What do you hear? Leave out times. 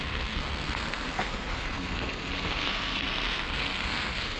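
Bicycle tyres rolling over lake ice with wind on the microphone.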